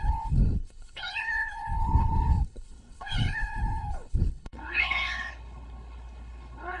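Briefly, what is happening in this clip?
A flock of greylag geese honking, many calls overlapping.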